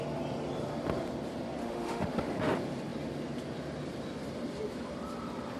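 Indoor shop room tone: a steady mechanical hum under a general noise bed, with a sharp click about half a second in and a few more clicks and knocks around two seconds in.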